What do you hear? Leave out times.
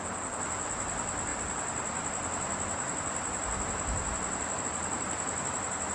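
Steady hiss of a pot of tamarind-and-sugar chutney boiling on a gas burner.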